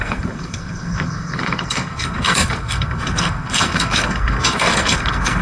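Light metallic clicks and clinks of pontoon mounting bolts and flat washers being fitted to a dredge's metal frame by hand. A quick run of small clicks comes about half a second in, then a few sharper single clicks.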